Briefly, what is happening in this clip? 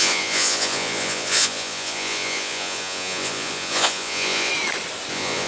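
Masking tape being lifted and peeled off a freshly sprayed diecast metal car body with a fine metal pick.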